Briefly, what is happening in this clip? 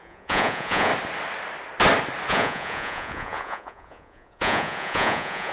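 Semi-automatic AR-style rifle firing a long string of shots, mostly in quick pairs and clusters of three or four.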